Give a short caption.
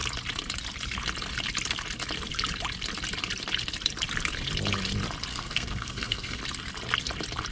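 Water of a small garden stream running and trickling steadily, with a low steady hum underneath.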